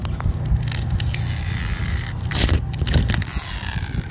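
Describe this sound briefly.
Protective plastic film being peeled off a tinted acrylic window visor: scattered crackles and clicks.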